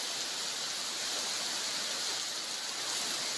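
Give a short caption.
Heavy rain pouring steadily, a dense even hiss with no let-up.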